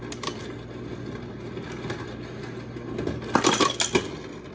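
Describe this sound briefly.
Refrigerator door ice dispenser running with a steady motor hum, dropping ice cubes that clatter into a glass mason jar.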